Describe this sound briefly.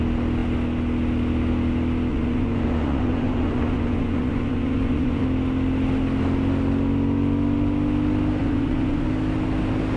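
Vehicle engine running steadily on the road, its pitch slowly rising and falling.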